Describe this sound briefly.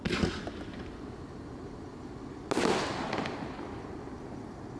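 Consumer aerial firework shells (Phantom G-100 Aerial Rampage Shells) going off one after another.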